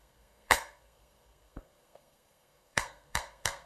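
Hand claps picked up by a gooseneck microphone to trigger a sampler's threshold recording: one sharp clap under a second in, then three quick claps about a third of a second apart near the end.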